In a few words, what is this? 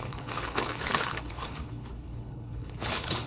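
plastic bag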